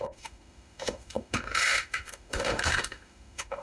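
Handling of small card-stock pieces and a tape-runner adhesive: scattered light clicks, with two short scratchy rasps about two and three seconds in as adhesive is run onto the back of a small punched label.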